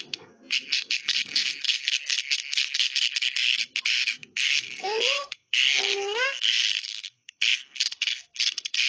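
A male of the large edible insects calling close up: a loud, rapid pulsing buzz in runs with short breaks. A child's brief voice sounds about four and a half to six and a half seconds in.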